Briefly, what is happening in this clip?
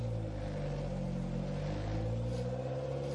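A Fiat 126 race car's 1,300 cc engine heard from inside the cabin, running loudly as it drives in traffic. Its pitch drops and climbs again several times as the revs fall and rise with the throttle and gear changes.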